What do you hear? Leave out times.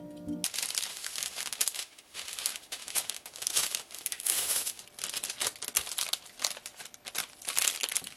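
Dry crackling and crinkling in irregular bursts.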